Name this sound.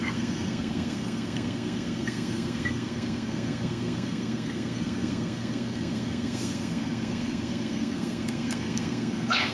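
puppy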